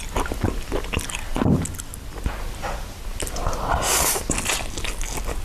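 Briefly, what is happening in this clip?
Close-miked eating of stir-fried instant noodles with seafood: steady wet chewing with many small mouth clicks.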